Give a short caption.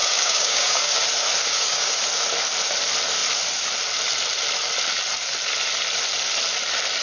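Salted lemon pieces sizzling steadily in hot sesame oil in a clay pot, stirred with a wooden spatula.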